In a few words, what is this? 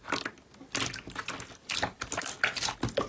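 slime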